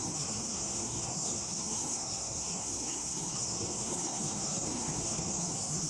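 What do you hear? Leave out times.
A steady, high-pitched insect chorus over a constant low rumble.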